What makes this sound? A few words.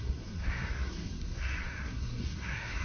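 crow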